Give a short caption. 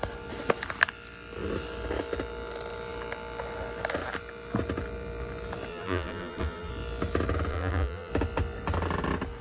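Steady electrical buzz, a ground hum from a Tesla Model 3's dashboard and centre console area, which the owner puts down to the 2022.36.6 software update. Clicks, bumps and rustling from the handheld phone being moved around sit on top of it.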